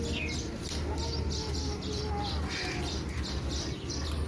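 Small birds chirping over and over, about three short high chirps a second, with a single sharp click about a second in.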